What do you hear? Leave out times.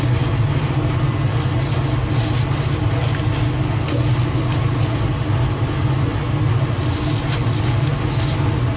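Steady low mechanical rumble at an even level.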